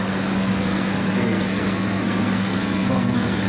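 Restaurant room tone: a steady low mechanical hum, with faint voices talking in the background.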